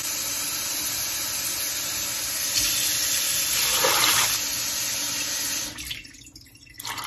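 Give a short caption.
A stream of water running steadily into a stainless steel pressure cooker pot over soaked beans, filling it to the fill mark.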